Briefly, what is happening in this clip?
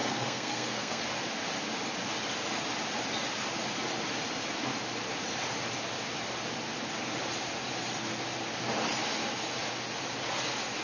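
Electric arc welding on a steel gate: a steady crackling hiss, with a few short louder flares.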